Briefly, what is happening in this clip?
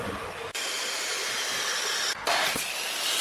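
Makita miter saw cutting through a strip of wooden molding, a dense high hiss of blade in wood, with the sound changing abruptly a few times as the footage cuts.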